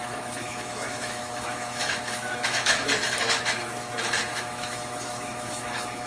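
A wooden spatula scraping and tapping in a frying pan, busiest from about two to four seconds in, over a steady low hum.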